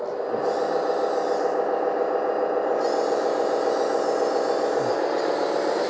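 1/14 RC wheeled hydraulic excavator driving in reverse under radio control, its drive giving a steady whirring, rasping mechanical sound that holds level for several seconds.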